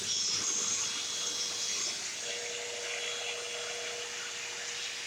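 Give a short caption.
Hoover Rewind upright vacuum cleaner running steadily on carpet, sucking up spilled corn-cob bird litter.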